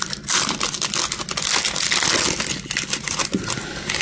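Foil wrapper of a 2023 Topps Series 1 baseball card pack being torn open and crinkled in the hands, a dense crackling that is loudest a little after halfway.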